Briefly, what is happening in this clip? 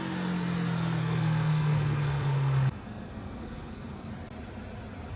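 Air-cooled VW Beetle 1.6-litre flat-four with an SS143 performance exhaust, run on a chassis dyno at high revs.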